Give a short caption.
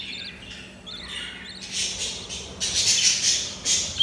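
Budgerigar chicks begging while being fed.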